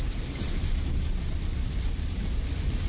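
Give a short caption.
Heavy rain pelting the roof and windscreen of a moving Tata Nexon, heard from inside the car, over a steady deep rumble of the car on the wet road.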